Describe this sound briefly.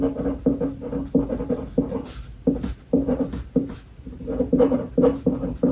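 Glass dip pen nib scratching on paper as a word is hand-lettered, in many short faint strokes with brief pauses between letters and words.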